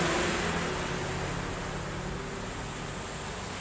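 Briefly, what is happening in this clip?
Cars driving past on a wet road, their tyres hissing through the water over a low engine hum.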